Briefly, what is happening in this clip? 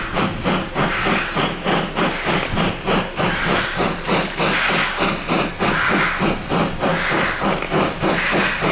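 Steam locomotive 56 548, a former German class 52 two-cylinder 2-10-0, chuffing as it works toward the listener.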